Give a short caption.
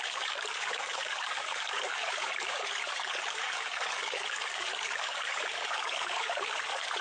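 Shallow stream flowing over stones, a steady light rushing and trickling of water with little deep rumble.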